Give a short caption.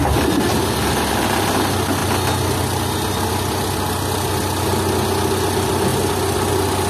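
Toyota Dyna dump truck engine idling.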